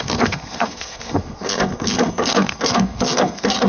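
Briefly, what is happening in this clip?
Hand ratchet screwdriver clicking as it is worked back and forth on a stubborn bolt in a car door that really doesn't want to come out.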